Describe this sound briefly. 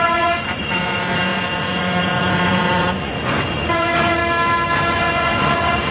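Tractor horns sounding a series of long, held notes that change pitch several times, over the running engines of passing tractors.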